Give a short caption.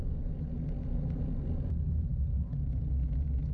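Wind rumbling on the microphone of a bike-mounted action camera while a road bike rides along, with tyre noise and scattered clicks and knocks.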